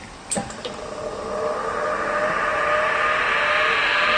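Two short clicks, then a vintage Seagate ST-225N 5.25-inch hard drive spinning up at power-on: a whine that rises steadily in pitch and grows louder as the spindle motor comes up to speed.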